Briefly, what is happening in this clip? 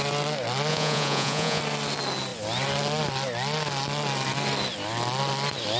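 Backpack petrol brush cutter's small two-stroke engine running at high revs while cutting grass.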